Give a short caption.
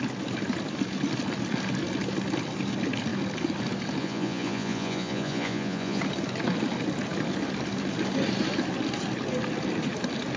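Water running steadily from a public drinking fountain's spout and splashing into its basin.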